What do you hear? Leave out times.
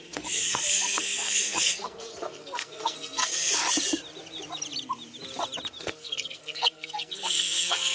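A hen clucking among her chicks, with a steady run of rapid high chick peeps.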